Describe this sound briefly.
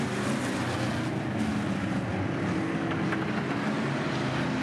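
Several V8 dirt-track stock cars racing as a pack, their engines running loud and steady, with the pitch rising and falling as the cars accelerate down the straights and lift for the turns.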